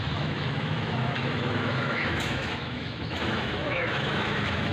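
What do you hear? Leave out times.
Street background noise.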